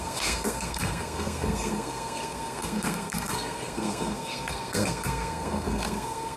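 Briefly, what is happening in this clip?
Clicking and clunking from a 'Back to the Features' fruit machine as its buttons are pressed and its reels spin and stop.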